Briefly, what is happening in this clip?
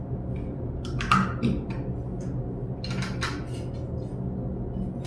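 Scattered light clicks and knocks of a BGA reballing jig being handled and set down on a silicone work mat.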